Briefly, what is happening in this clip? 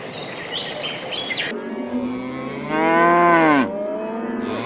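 Cattle mooing: four long moos one after another, each rising and falling in pitch, after a moment of bird chirping.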